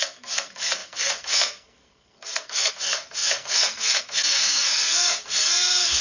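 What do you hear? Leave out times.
Cordless drill boring a hole through a wooden board.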